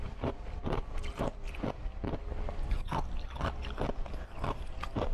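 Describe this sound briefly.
Ice cubes coated in matcha powder being bitten and crunched, close up.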